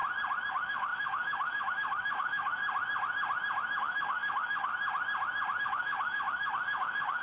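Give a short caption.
Fire engine sirens sounding continuously in a fast, rapidly rising-and-falling warble.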